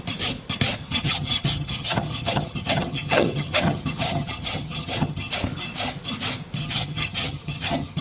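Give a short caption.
Farrier's rasp drawn back and forth across a horse's hoof wall in a steady rhythm of rough scraping strokes, dressing the outside of the hoof.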